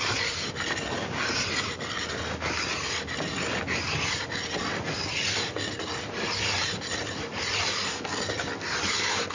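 A second-cut chrome file, set in an 87-degree side-edge file guide, rasping along a ski's steel side edge in repeated strokes, a little more than one a second. This is the second sharpening pass on the edge.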